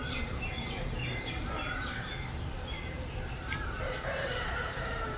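Small birds chirping over and over at low level, with a few short clicks among them.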